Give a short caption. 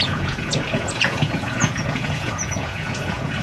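Caged kemade (a flowerpecker) calling busily: a rapid, irregular scatter of short, sharp, high chirps and ticks.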